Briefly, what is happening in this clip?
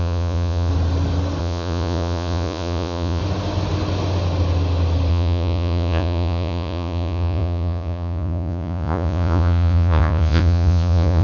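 JCB 210 tracked excavator's diesel engine running steadily under digging load, its note wavering up and down as the hydraulics work.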